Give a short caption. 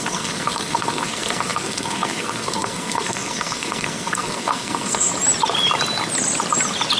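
A small, shallow stream trickling faintly over stones. Brief, high bird chirps come in now and then.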